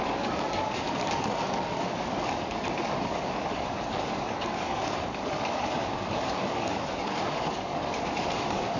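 Vintage Skid fairground ride running at speed: a loud, steady rumble and clatter of its cars and revolving platform in motion.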